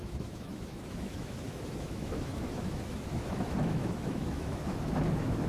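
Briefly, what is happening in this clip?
Thunderstorm.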